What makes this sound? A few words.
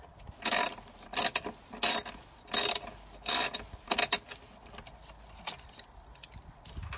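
ratchet wrench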